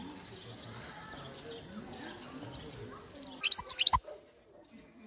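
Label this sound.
goldfinch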